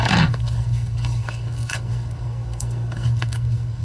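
Hands handling card stock and a sheet of foam adhesive dots on a cutting mat: one sharp tap about a third of a second in, then a few faint clicks and rustles. A steady low hum runs underneath.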